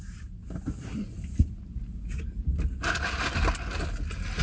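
Takeout food packaging being handled: quiet scraping and rustling, with a sharp click about one and a half seconds in and a denser rustle from about three seconds in.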